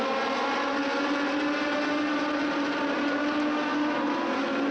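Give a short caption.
A pack of Legends race cars at full race speed, their Yamaha four-cylinder motorcycle engines running hard.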